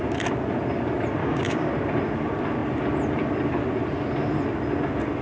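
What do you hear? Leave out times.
Freight train hauled by an MLW MX627 diesel-electric locomotive, its ALCO 251 V12 engine running, rolling steadily across a steel trestle viaduct with the rumble of the wagons.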